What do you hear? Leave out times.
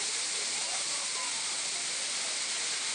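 Waterfall pouring down a tall rock face into the pool below: a steady, loud rushing hiss. Faint voices of people in the water are heard under it.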